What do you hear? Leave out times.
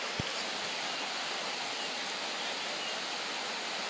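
Whitewater rapids of a small rocky river rushing steadily.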